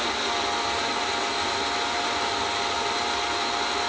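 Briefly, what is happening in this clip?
Blendtec blender motor running steadily, puréeing butternut squash soup; a loud, even whir with a few held tones.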